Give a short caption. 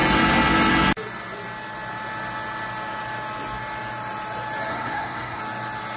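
Steady electric hum with several fixed tones.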